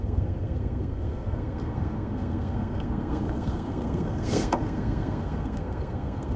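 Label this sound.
handling noise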